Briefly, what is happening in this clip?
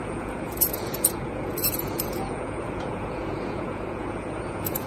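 Two silver bangles clinking lightly against each other as they are turned in the hand.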